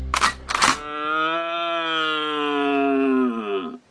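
Two sharp clicks, then a red deer stag roaring: one long, deep call that sinks in pitch just before it stops.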